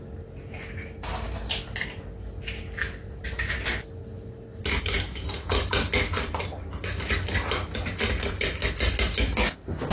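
An egg cracked into a ceramic bowl at the start, with a few light knocks. From about halfway, metal cutlery beats the eggs against the bowl in a fast run of clinks.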